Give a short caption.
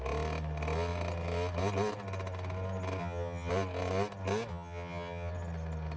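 Suzuki RM60's small two-stroke single-cylinder engine running as the bike is ridden, its revs rising and falling.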